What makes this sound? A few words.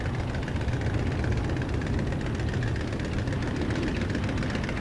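machinery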